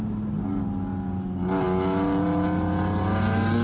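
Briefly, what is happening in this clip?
Dodge Viper's V10 engine heard from inside the car at speed on track, revving hard and dropping back again and again: pitch climbing under acceleration, falling through shifts and braking into corners.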